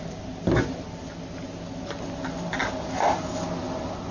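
A few short clicks and knocks of plastic and rubber parts being handled: the drain plunger's rubber attachment cups and plastic pump, with a sharp tap about a second in and another, the loudest, about three seconds in.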